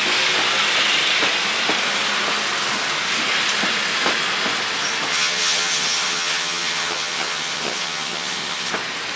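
Steady sizzling hiss of a stall's griddle frying egg pancakes, with a few light taps of utensils; it grows louder near the end.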